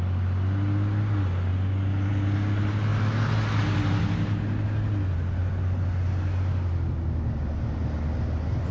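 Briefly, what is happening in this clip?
Car engine idling at a red light while other cars pass with swelling road noise.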